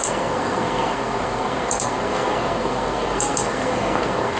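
A few faint computer mouse clicks, some in quick pairs, spaced a second or two apart over near-silent room tone.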